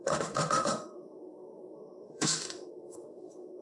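Sharp plastic knocks from a pill crusher being tapped to empty crushed pill powder into a bowl of dry dog kibble: four quick knocks in the first second, then a single louder one about two and a half seconds in.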